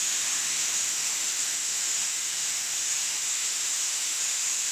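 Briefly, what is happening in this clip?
Steam sanitizing machine jetting steam at 180 degrees, a steady high hiss.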